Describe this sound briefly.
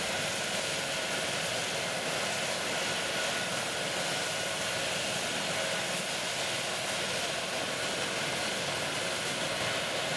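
Eurocopter EC135 helicopter running on the ground with its rotors turning. The twin turbine engines give a steady whine with several held tones over a constant rush of rotor noise.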